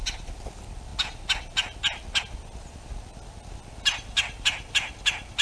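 Red-bellied woodpecker calling: a couple of faint notes, then two quick series of five or six short notes each, about four a second, the second series starting about three and a half seconds in.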